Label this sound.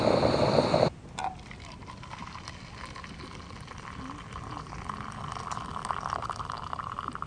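camping stove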